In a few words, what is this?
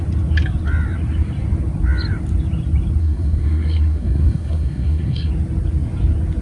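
bird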